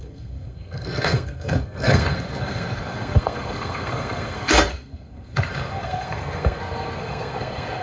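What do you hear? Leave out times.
Window blind being drawn down over a hotel window.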